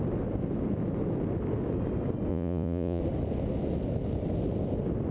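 Wind noise from the airflow of paraglider flight buffeting the camera's microphone: a steady, loud low rumble.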